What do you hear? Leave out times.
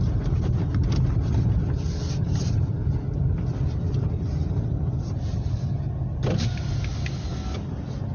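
Dacia Sandero Stepway heard from inside the cabin while driving slowly on a snowy track: a steady low engine and tyre drone, with scattered sharp knocks and rattles from the car over the uneven ground.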